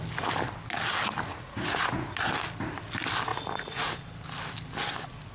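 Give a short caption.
Hands mixing and squeezing a minced meat and chopped onion mixture in a plastic bowl, giving irregular wet squishing and crunching.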